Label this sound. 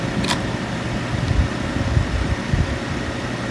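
pen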